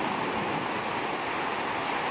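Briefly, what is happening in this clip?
Artificial rock waterfall pouring into a swimming pool: a loud, steady rush of splashing water.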